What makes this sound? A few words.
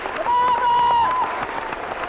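applause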